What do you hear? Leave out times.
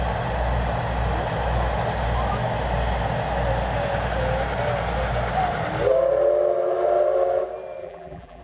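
SL Ginga steam train (C58-class steam locomotive with KiHa 141 series coaches) passing close by, with a steady run of wheel-and-rail noise and rhythmic clatter over the rail joints.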